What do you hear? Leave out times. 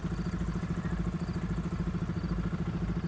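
An engine running steadily, with a rapid, even beat and a strong low hum.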